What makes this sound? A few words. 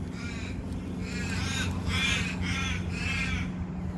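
crow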